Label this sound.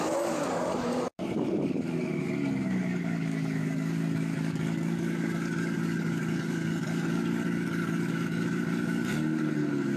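car engine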